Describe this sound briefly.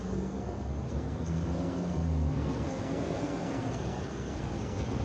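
Street traffic: a semi truck and cars driving past.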